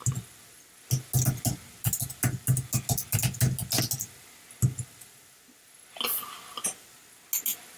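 Computer keyboard being typed on: a quick run of keystrokes for about four seconds, then a few scattered key clicks.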